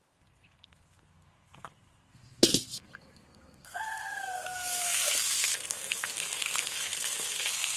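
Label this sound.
frying oil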